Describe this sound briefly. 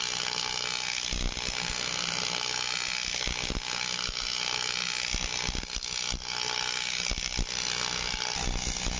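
AC TIG welding arc buzzing steadily while a seam is welded on an aluminium radiator, with a few brief dips where the arc changes.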